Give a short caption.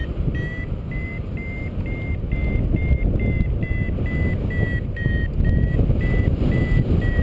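A paragliding variometer beeping rapidly throughout, its pitch drifting up and down from moment to moment: the climb tone that signals the glider is rising in lift. Loud wind rushes over the microphone underneath.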